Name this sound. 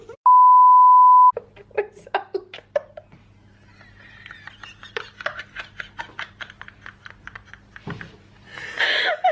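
censor bleep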